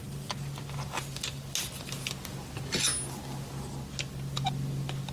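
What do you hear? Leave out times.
Small metal parts being handled and fitted on an aluminium motorcycle crankcase: scattered clicks and taps.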